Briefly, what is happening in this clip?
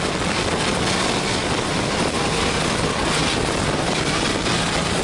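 Suzuki GSX-R600 inline-four motorcycle engine powering an off-road buggy on the move, its pitch rising and falling several times with the throttle, under heavy wind noise on the microphone.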